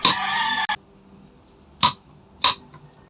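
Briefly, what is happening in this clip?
Wall light switch being toggled: three sharp clicks.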